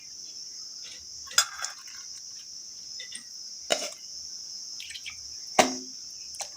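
Steel ladle clinking against a steel mixer jar and steel bowl as mashed curd is scraped and poured into milk: four short separate taps, the loudest about six seconds in. A steady high chirring of crickets runs underneath.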